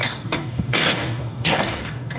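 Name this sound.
knocking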